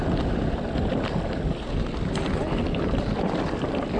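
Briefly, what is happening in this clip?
Wind buffeting the microphone over the steady rumble of an e-bike riding along a rough trail, with occasional sharp knocks and rattles from the bike.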